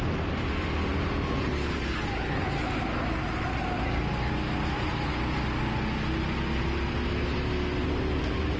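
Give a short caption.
Rimo EVO6 kart's Honda GX270 single-cylinder four-stroke engine running hard, heard from on board.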